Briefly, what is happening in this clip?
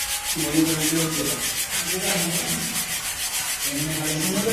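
A round hand sieve shaken over a plastic sack, fine dry granular material rasping against the metal and mesh in a fast, steady rhythm.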